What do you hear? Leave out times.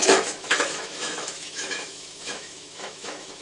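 A string of light clinks and taps as small fried fish are tipped and moved onto a steel plate.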